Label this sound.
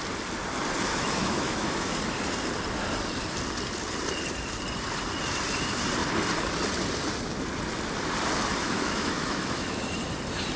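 ocean waves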